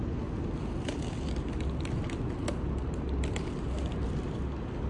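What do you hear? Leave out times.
Hanshin 5001-series electric commuter train standing at the platform, its underfloor equipment running with a steady low hum.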